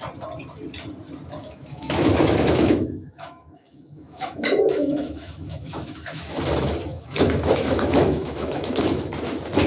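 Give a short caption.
A flock of domestic pigeons cooing, many calls overlapping and repeating.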